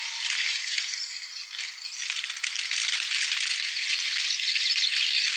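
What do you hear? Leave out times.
European greenfinch nestlings begging at the nest: a faint, high, rapid raspy chatter.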